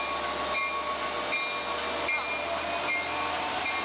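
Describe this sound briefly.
LIRR DE30AC diesel-electric locomotive pulling a train out of a station, its EMD 710 diesel running under load with a steady drone and a whine that rises in pitch as the train gathers speed.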